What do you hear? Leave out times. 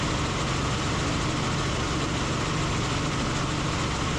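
Helicopter in flight: a loud, steady drone of rotor and engine that holds an even pitch throughout.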